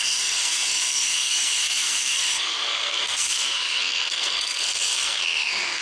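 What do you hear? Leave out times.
Ryobi cordless angle grinder running with a sanding wheel against welded steel horseshoes, knocking off slag and the spatter left by AC welding.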